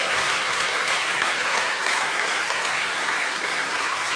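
Concert audience applauding: steady clapping from many hands, easing slightly near the end.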